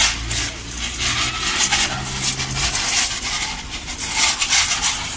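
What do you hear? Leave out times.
Irregular crunching and pattering: footsteps on dry, gravelly garden soil while granular compound fertilizer is scattered by hand onto the earth.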